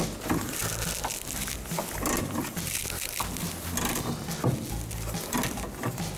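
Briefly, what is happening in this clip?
Hand ratchet and socket working a nut off a rusty sway bar link stud: irregular light metallic clicks and taps over a low steady hum.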